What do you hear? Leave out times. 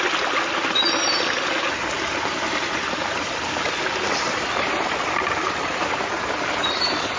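Forest stream running steadily, with a few short high chirps.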